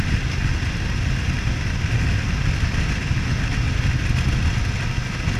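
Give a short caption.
BMW F800GS motorcycle under way: its parallel-twin engine running steadily with wind and road noise.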